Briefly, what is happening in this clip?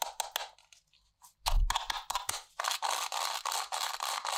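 Plastic watermelon toy ball handled and pulled apart by gloved hands: runs of rapid crackling and clicking.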